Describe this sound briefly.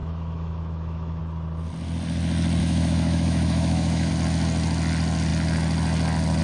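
Piper PA-32 Cherokee Six's six-cylinder engine and propeller running as the plane rolls along a dirt strip.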